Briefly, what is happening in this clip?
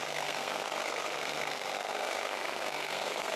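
Electric motor and the generator coupled to its shaft running steadily on mains power: a constant whirring hum.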